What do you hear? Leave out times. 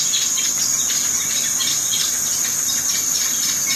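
Steady high-pitched chirring of crickets, unbroken throughout, with faint scattered clicks and chirps over it.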